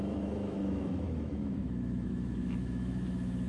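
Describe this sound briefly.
Motorcycle engine.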